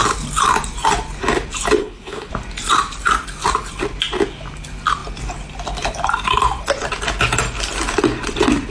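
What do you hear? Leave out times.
Hard clear ice being crunched between the teeth close to the microphone: a run of sharp cracks and crunches.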